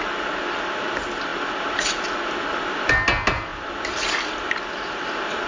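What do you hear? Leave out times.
Wooden spatula stirring curry goat in broth in a wok, the liquid sloshing, with a quick cluster of knocks of the spatula against the wok.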